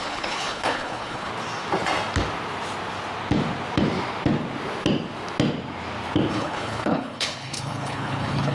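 Wooden rolling pin knocking on a tabletop while rolling out roti dough: about a dozen sharp knocks, irregularly spaced. A steady low hum swells in over the last two seconds.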